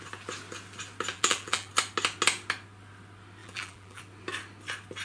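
A spoon clinking and scraping against a glass bowl as thick powdered-sugar icing is stirred and then scraped out, in quick irregular clicks that ease off briefly midway.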